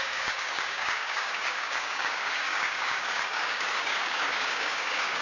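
A large audience applauding steadily, a dense, even patter of many hands clapping.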